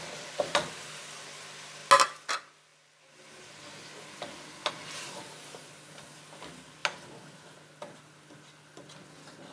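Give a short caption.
A wooden spoon knocking and scraping against a pot and plate as diced tomatoes are stirred into onions frying in oil, with a soft sizzle underneath. The knocks come irregularly.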